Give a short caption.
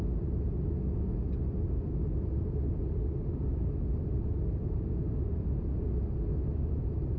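Airbus A320 cabin noise in flight during descent: a steady low rumble of engines and airflow heard from inside the passenger cabin, unchanging throughout.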